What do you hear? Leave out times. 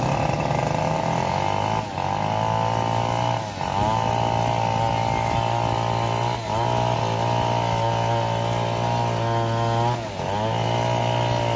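Home-built bandsaw mill sawing a teak log: the motor runs steadily under load with the blade whining through the wood.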